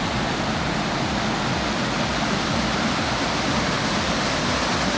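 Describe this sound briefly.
Water rushing down a small waterfall cascade over rock steps: a steady, even rush.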